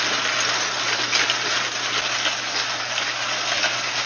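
Thumler's rotary tumbler running wet: a steady motor hum under a constant swishing rattle of brass cases and stainless steel pins churning in soapy water inside the turning rubber-lined drum.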